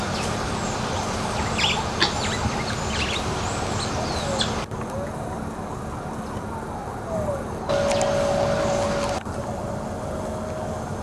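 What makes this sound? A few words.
siren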